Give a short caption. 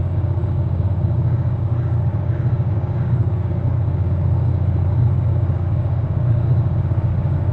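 A steady low rumble with a faint hum over it.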